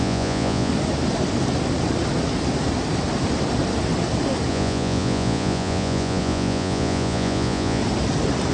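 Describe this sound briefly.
Forest river rushing: a steady, even wash of running water.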